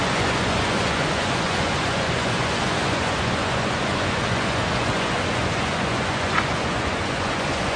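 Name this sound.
ambient noise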